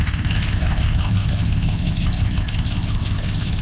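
1977 Dodge B200 van's 318 V8 running steadily at idle through its newly fitted performance exhaust.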